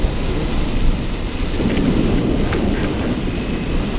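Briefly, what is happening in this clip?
Wind buffeting the camera microphone in paraglider flight.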